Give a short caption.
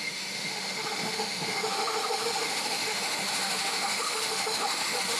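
Hand saw cutting through a stack of clamped wooden boards, a steady run of rasping strokes.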